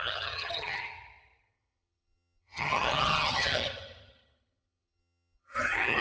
Sound effects > Other
SciFi-Alien Language
That sound from my imagination, made with Vital. If it inspires you, save your project. Enjoy!